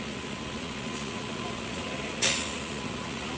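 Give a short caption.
Toyota Crown engine running steadily at a raised idle of about 1,900 rpm, an idle that climbs and drops on its own without the throttle being touched.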